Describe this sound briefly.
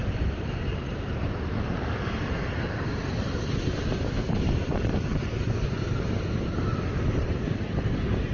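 Steady low rumble of riding a vehicle through city traffic: engine, road and wind noise, with other vehicles passing.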